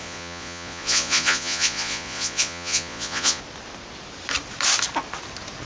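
Hand-held trigger spray bottle squirting water in quick hissing bursts: a rapid run of squirts, a pause, then a few more about four seconds in.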